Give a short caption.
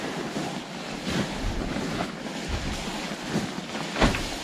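Wind blowing across the microphone, a steady rushing noise.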